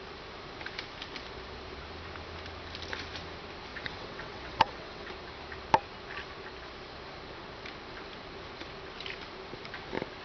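A long bamboo pole being handled in undergrowth: scattered light rustles and clicks, with two sharp knocks about five and six seconds in, over a steady background hiss.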